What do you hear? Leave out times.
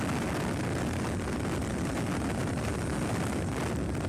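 Steady, loud rush of road and wind noise from inside a vehicle driving on a rain-wet highway, with wind buffeting the microphone.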